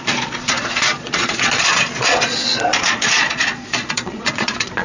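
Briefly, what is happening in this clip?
Steel cylinder-head gasket of a Honda CB400 engine clinking and scraping against the block and cylinder studs as it is worked off: an irregular run of short metallic rattles and clanks.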